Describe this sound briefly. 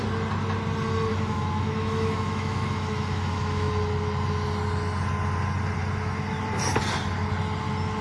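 Hitachi hydraulic crawler excavator running under load while it digs and lifts soil: a steady diesel engine hum with a higher whine that swells and fades.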